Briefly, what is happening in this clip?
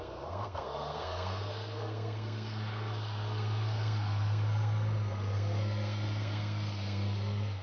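Drift car engine revved in a few quick blips.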